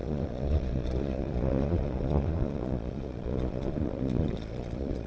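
Steady wind rush buffeting the camera's microphone as a mountain bike rolls along a dirt trail, with scattered light clicks and rattles from the bike.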